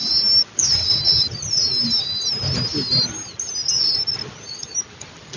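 Cisticola nestlings begging for food: a quick run of thin, high chirps and short sliding squeaks that thins out in the second half.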